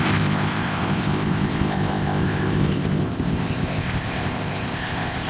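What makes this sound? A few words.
traffic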